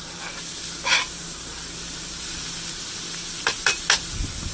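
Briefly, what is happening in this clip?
Diced vegetables and butter sizzling on a Blackstone flat-top griddle, a steady hiss, while a knife scrapes them off a plastic cutting board.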